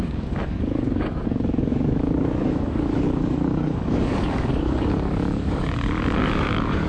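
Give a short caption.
Dirt bike engine running under load while riding, its revs rising and falling with the throttle.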